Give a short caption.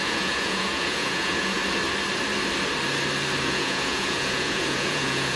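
Countertop blender motor running steadily, puréeing a thick mash of scotch bonnet peppers, mango and garlic.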